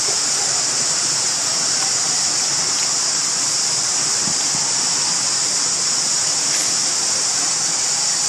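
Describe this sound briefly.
Steady high-pitched drone of an insect chorus in the forest, unbroken and even in level.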